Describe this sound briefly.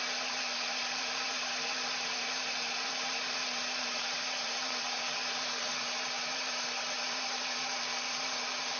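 Benchtop milling machine running steadily with an edge finder in its spindle: a constant motor hum with a whine above it, unchanging throughout.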